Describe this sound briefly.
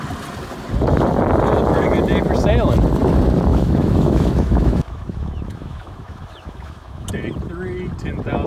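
Wind on the microphone and water rushing past the hull of a small sailboat under sail, close-hauled.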